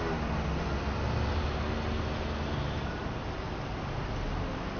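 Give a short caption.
Steady traffic rumble from the surrounding roads.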